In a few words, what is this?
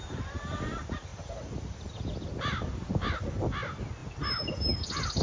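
rooster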